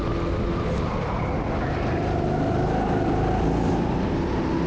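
Go-kart engine running steadily at speed, heard from the driver's seat in an indoor kart hall.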